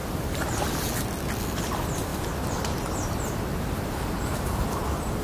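Steady low rumbling outdoor noise, with a few faint, short, high bird chirps in the first half.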